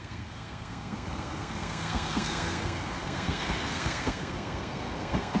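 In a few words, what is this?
train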